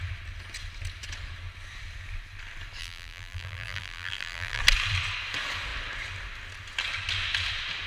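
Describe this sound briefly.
Hockey skate blades carving and scraping on ice, with a low rumble underneath and a few sharp knocks.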